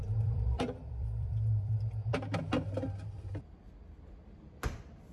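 Drinks being set down on a refrigerator shelf, giving several sharp knocks and clinks over a low hum that stops about three seconds in. Near the end comes a single thump as the fridge door is pushed shut.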